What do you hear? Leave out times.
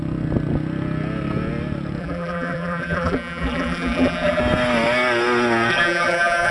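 Small dirt bike engines running as the bikes climb a rocky trail.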